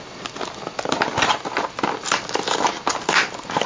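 Paperboard snack box being opened by hand: the perforated tear-tab on its lid is pressed and torn, giving crinkling and small sharp crackles of card. The sharpest crack comes a little over three seconds in.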